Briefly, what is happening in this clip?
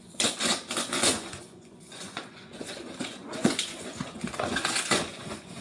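Handling noises from a plastic toy foam-dart blaster and its packaging: scattered clicks and knocks.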